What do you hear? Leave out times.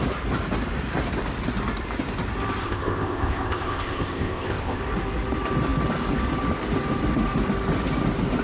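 Train running along the track, heard from aboard: a steady rumble and clatter of wheels on the rails.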